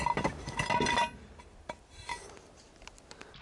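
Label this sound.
clinking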